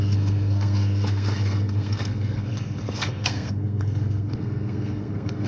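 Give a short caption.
Steady low electrical hum of a shop's refrigerated display cases.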